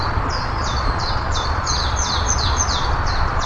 Unterer Rheindammweg, Austria - birds, hikers and autobahn
Recorded width a DR-100MKII mounted on tripod. Some hikers went by, I was standing beside the recorder, and a friend walked around nearby. There were also some children playing in the woods. The low noise from the autobahn is always in the background at this otherwise beautiful place. In summer there are a lot of people bathing there, but out of the swimming season, just now and then some hikers come by.
7 April